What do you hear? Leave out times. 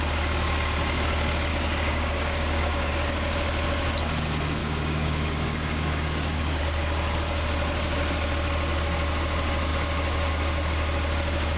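UTB 445 4x4 tractor's diesel engine running steadily under load, heard from inside the cab, driving a rear-mounted rotary tiller through the soil.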